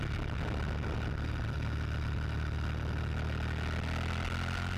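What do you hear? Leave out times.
Motorcycle engine running under way, heard from on board the bike, its revs rising and falling a few times through the bends, with a steady rush of wind noise.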